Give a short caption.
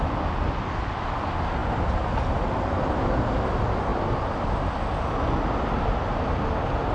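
Steady city traffic and road noise heard on the move, with a strong low rumble and no distinct single events.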